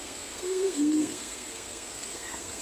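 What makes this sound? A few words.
bird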